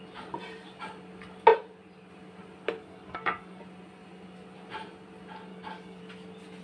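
Spatula scraping and knocking against a cooking pot as cooked rice-flour dough is turned out onto a plate: a series of separate clinks and knocks, the loudest just under one and a half seconds in, over a steady low hum.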